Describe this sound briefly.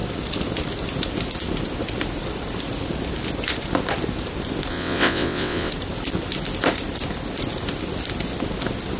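Campfire burning: wood crackling with many sharp, irregular pops and snaps over a soft, steady rush of flame. A few louder snaps stand out now and then.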